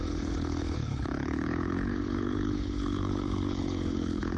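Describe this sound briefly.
Honda XR250 Tornado's single-cylinder four-stroke engine, fitted with an aftermarket Belparts exhaust.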